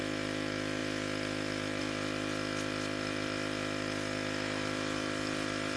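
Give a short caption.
Pressure washer running steadily, its motor and pump humming under the hiss of the water spray.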